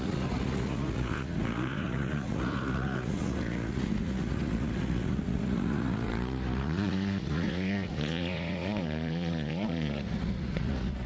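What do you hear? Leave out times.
Several motocross dirt bikes riding past on a dirt track, engines revving up and down.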